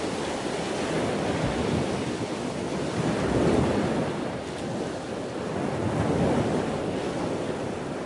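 Sea surf breaking and washing onto a rocky shore, a steady rush that swells about three and a half and six and a half seconds in, with wind rumbling on the microphone; it fades out at the very end.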